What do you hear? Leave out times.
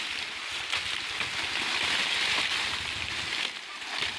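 Dry sugarcane leaves and stalks rustling and crackling, with many sharp snaps at irregular intervals, as a pile of cut cane is handled and gathered up.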